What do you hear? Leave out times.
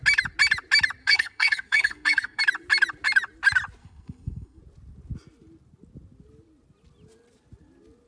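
Grey francolin calling.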